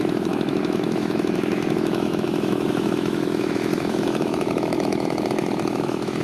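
Engine of a large radio-controlled model F4U Corsair running steadily as the plane flies low, a continuous buzzing drone with a rapid even pulse.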